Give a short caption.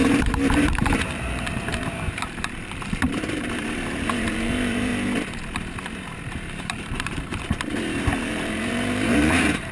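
Off-road motorcycle engine revving up and easing off again and again, its pitch climbing in repeated runs.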